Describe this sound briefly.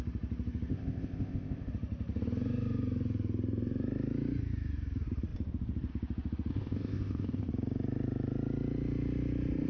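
Honda CRF250L's single-cylinder four-stroke engine pulling away and accelerating on the road.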